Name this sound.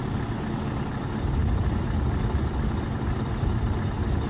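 truck engine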